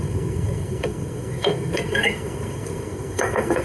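Light metallic clicks and taps from hand tools and parts being handled at a small metal lathe. There is one a little over one and a half seconds in, a couple more soon after, and a quick run of three near the end, over a faint low hum.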